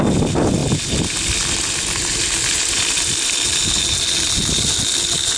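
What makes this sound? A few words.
water gush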